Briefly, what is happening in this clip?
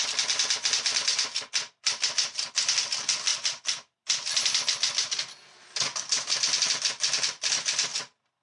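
Olympia SGE 35 electric typewriter being typed on fast: a dense, rapid clatter of typebars striking the platen in long runs, broken by brief pauses a few times.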